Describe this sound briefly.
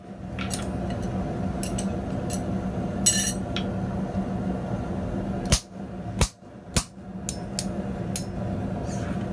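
Hammer blows on a handled punch driving a hole through a small piece of hot steel on the anvil.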